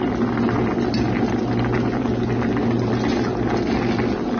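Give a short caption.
Pot of sour salmon soup boiling steadily, with a continuous bubbling crackle over a low steady hum.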